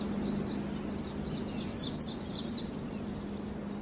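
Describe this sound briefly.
Outdoor ambience.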